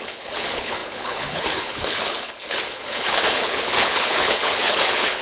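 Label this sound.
plastic wrapping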